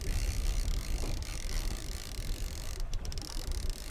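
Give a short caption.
Wind buffeting the microphone in an irregular low rumble, over a steady hiss from the open sea around a small boat.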